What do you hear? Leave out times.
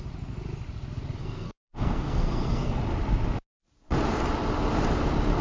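Motorcycle riding noise, a low steady rumble, in three short pieces split by two brief cuts to silence.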